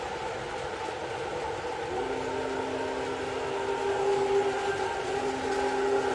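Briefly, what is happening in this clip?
MTH Premier Big Boy 4014 O-scale model steam locomotive, its onboard sound system playing running sounds over the rolling rumble of the train on the track.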